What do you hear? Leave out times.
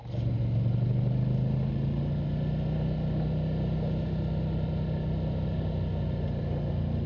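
ATV engine running as the quad rides along a dirt trail, its pitch rising and falling with the throttle.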